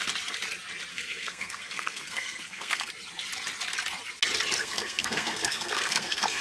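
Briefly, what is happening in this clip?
Running water.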